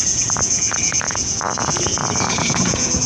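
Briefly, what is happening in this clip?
Steady high-pitched insect chorus from the surrounding mangroves, with scattered light clicks and knocks as a small stingray is lifted from the water and handled in a wooden boat.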